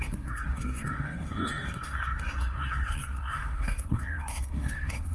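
A crow cawing in a quick run of harsh calls, two or three a second, with one sharp knock about four seconds in.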